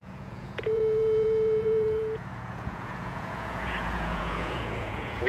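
A telephone ringback tone heard through a phone's speaker: a click, then one steady beep lasting about a second and a half, the single 440 Hz ring of a French ringback. Under it runs the low steady hum of a car engine, and the call is answered near the end.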